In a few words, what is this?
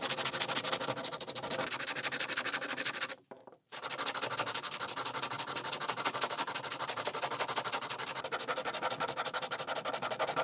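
sandpaper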